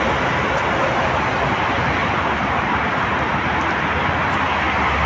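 Steady city street noise: traffic running past, with a low rumble.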